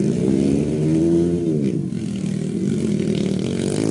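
Dirt flat-track racing motorcycles revving hard. The engine pitch climbs for about a second and a half, drops about two seconds in, then climbs again.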